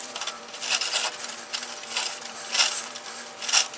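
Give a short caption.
Paintbrush bristles stroking dye onto a veneered MDF disc: faint, irregular swishing strokes.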